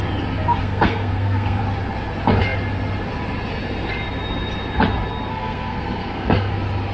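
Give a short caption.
Freight train of bogie cement hopper wagons rolling slowly past, a steady low rumble broken by four sharp wheel clacks in two pairs, as the wagons' wheelsets cross a rail joint.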